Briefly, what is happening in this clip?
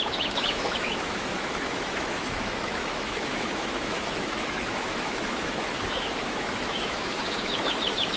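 Steady rush of water from a waterfall and its stream.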